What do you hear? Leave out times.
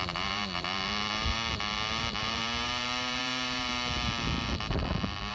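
OTM Stryz (Swift) 1.5 cc model diesel engine running with a 9x6 propeller, a steady buzzing note.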